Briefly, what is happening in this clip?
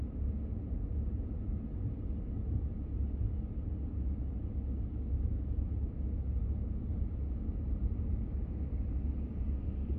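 Steady low rumble of a car driving through city traffic: engine and road noise.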